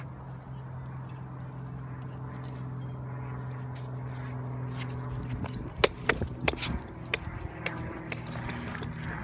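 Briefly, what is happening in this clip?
A dog whimpering at intervals.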